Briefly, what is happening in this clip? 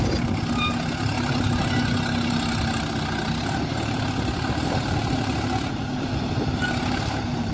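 Swaraj 744 XT tractor's diesel engine running hard under load as its rear wheels spin in deep sand.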